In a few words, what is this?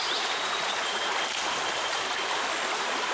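chainsaw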